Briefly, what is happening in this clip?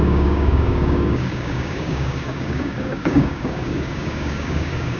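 A few sharp knocks.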